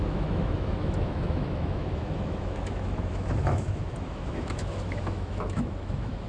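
Small fishing boat's engine running steadily with a low hum, under a constant wash of wind and water noise.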